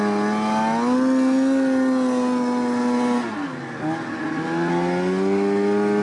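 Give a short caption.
Arctic Cat ZR 600 snowmobile's two-stroke engine running under way, its pitch rising and falling many times as the throttle is opened and eased off. In two short stretches the pitch wavers rapidly.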